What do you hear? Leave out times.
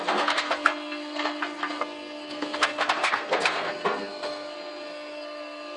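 Wood waste from a sawmill hopper falling and clattering into a truck bin.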